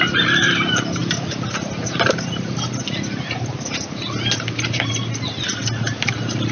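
Banana leaves rustling and crackling as they are handled and folded into a parcel, with scattered light clicks. A short chirp-like call about half a second in, over a steady low hum.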